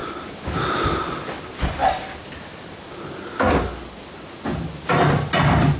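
Aluminium stepladder being shifted and set down: a sharp knock about three and a half seconds in, then a louder clatter of knocks just before the end.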